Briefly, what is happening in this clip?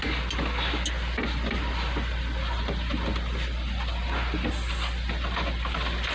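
Scattered small clicks and taps of a screwdriver and plastic dashboard trim being worked loose around a truck's instrument cluster.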